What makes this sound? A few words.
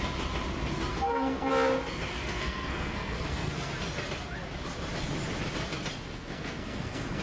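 freight train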